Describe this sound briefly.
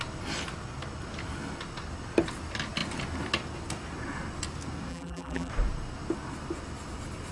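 Coloured pencil working over drawing paper, a soft scratching broken by irregular light clicks and taps as the pencil strikes and lifts from the page.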